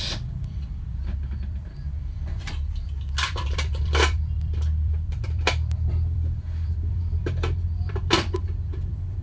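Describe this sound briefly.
Plastic parts of a Braun citrus juicer clicking and knocking as the juice bowl and reamer cone are fitted onto the motor base. A steady low hum runs underneath.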